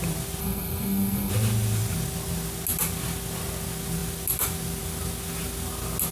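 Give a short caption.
Computer mouse button clicking as letters are picked one by one on an on-screen keyboard.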